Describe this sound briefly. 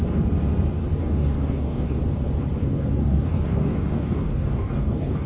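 Cabin sound of a 1990 Isuzu Journey P-LR312F bus under way.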